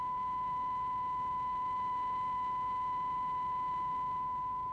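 Steady 1 kHz line-up test tone, broadcast with a TV station's test card, over a hiss; it cuts off suddenly near the end, leaving only the hiss.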